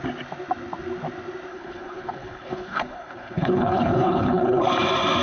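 Underwater camera audio: scattered small clicks and crackles, then about three and a half seconds in a loud gurgling rumble of bubbles, typical of a scuba diver exhaling through a regulator, with a hiss joining it about a second later.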